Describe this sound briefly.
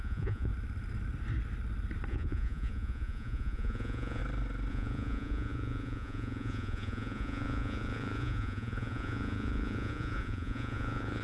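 An ATV engine running as the quad rides a rough, muddy trail, heard from on board.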